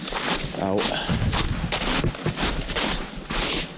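Footsteps of a hiker walking along a trail, a quick, even run of steps, with a spoken word near the start.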